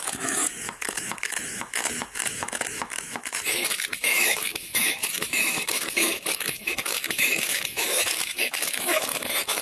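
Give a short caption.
Kinetic sand being cut and crushed with a knife.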